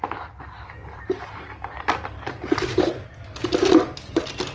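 Handling of cardboard phone retail boxes and a smartphone: rustling and scraping with a series of light taps and knocks, the loudest a sharp knock about four seconds in.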